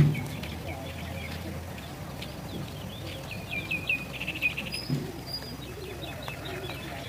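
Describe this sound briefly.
Birds chirping in quick runs of high notes. There are a few low thumps.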